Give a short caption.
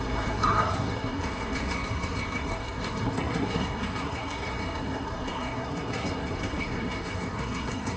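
Approaching diesel locomotive's Nathan K5LLA five-chime air horn sounding the grade-crossing signal: a long blast, two shorter ones and a final long blast, over the steady rumble of the oncoming train.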